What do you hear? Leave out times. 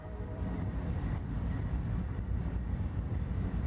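Diesel freight locomotive's multi-chime air horn blowing for a grade crossing.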